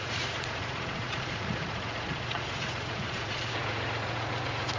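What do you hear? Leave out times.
Compact tractor engine running steadily while its front loader dumps fill.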